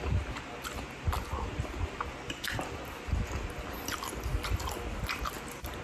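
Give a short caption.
Close-up mouth sounds of eating spaghetti: chewing and slurping noodles, with scattered small wet clicks and smacks.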